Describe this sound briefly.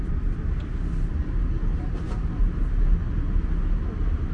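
Steady low rumble of an Airbus A350 passenger cabin's ambient noise.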